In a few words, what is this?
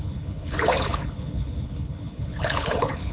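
swimming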